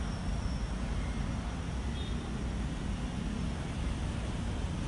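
Steady low rumble of slow-moving road traffic, motorcycles and cars.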